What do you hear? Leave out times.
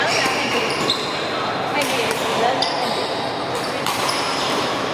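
A badminton rally in a large hall: sharp racket strikes on the shuttlecock and many short, high squeaks of shoes on the court, over a steady echoing background murmur.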